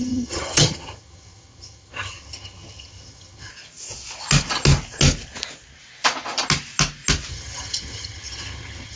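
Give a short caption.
Fidget toys being handled and set down.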